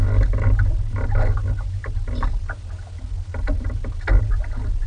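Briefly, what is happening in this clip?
Open-sea ambience aboard a small wooden outrigger boat: wind rumbling on the microphone and water splashing and slapping against the hull and outriggers in irregular bursts.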